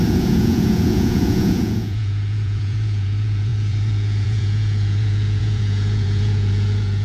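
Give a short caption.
A combine harvester's engine and machinery run steadily, first heard inside its cab.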